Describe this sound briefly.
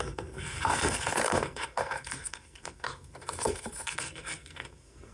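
Scattered light taps, clicks and rustles from a cricket container and spider enclosure being handled and tapped to shake crickets out.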